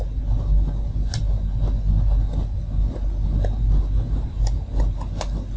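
Computer keyboard keys clicking in scattered, irregular keystrokes over a steady low hum.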